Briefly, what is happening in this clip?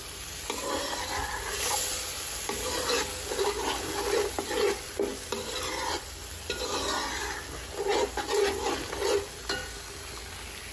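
A thick masala paste of spices, onion and garlic sizzling as it fries in a large metal pot, stirred and scraped by hand.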